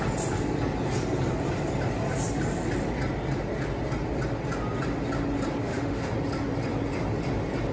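Freight train passing close by, hauled by several diesel locomotives whose engines run loudly as they go past, followed by tall covered freight wagons. The wheels click in a rapid, regular rhythm over the rail joints in the second half.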